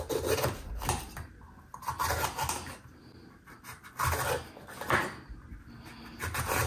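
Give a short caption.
Knife cutting bell peppers on a cutting board: irregular knocks and scrapes of the blade on the board.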